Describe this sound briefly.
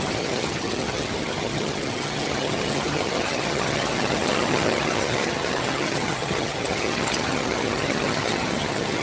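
Loud, heavy rain pouring down and streaming off the edge of a canopy roof: a steady, dense rushing hiss with scattered drips and spatters.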